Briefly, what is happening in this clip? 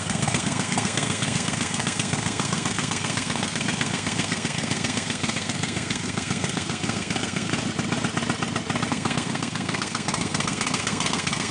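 2007 Harley-Davidson FXST Softail's Twin Cam 96 V-twin, just fired up, idling through new Rinehart 2-into-2 exhaust pipes.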